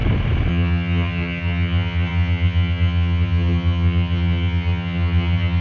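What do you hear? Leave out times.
GS adventure motorcycle's engine running steadily under way, with tyre noise on a dirt and gravel road.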